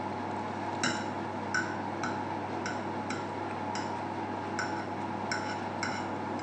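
Metal fork clinking and tapping against a ceramic plate while cutting and spearing food: a dozen or so light, irregular clinks over a steady background hum.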